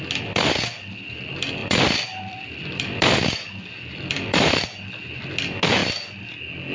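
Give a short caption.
Homemade automatic bandsaw-blade sharpener running: its electric grinding wheel whines steadily.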